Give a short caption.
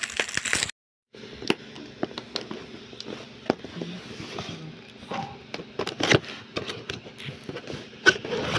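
Bubble wrap being pulled and crumpled off a cardboard microphone box, crinkling and crackling with many short clicks.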